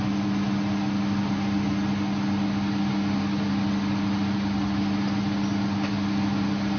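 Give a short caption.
Steady low mechanical hum of kitchen machinery running under a wok of simmering broth.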